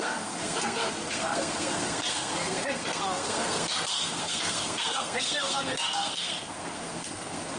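A metal ladle stirring soup in a hot wok, with the liquid sizzling in the pan and repeated sharp clinks and scrapes of the ladle against the wok.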